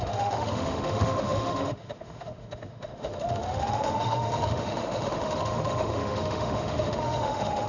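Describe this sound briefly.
Brother computerized sewing machine stitching a seam, its motor whine rising and falling in pitch with sewing speed.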